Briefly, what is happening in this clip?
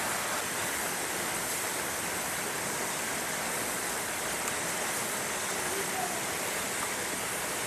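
Steady outdoor background noise, an even rushing hiss at a constant level, with faint distant voices now and then.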